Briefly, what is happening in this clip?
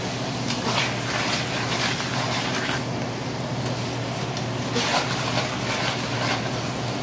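Apple slices in brown sugar sizzling in a nonstick frying pan while a spatula stirs and scrapes them, with irregular scraping strokes over a steady sizzle and a low hum underneath.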